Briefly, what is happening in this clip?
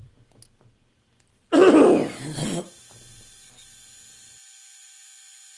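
Small metal lathe in use.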